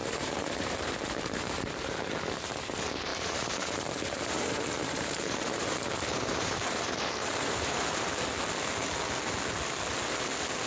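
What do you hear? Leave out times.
Heavy rain pouring steadily onto a flooded road, a dense even hiss of drops splashing into standing water.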